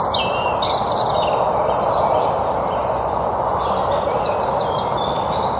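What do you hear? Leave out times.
Wild birds singing.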